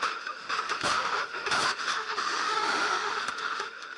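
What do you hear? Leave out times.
Stadium Super Truck heard from inside the cab, engine running hard.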